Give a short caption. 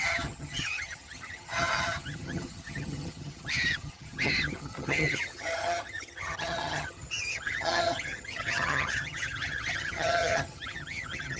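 A flock of domestic geese honking, many short calls one after another and overlapping throughout.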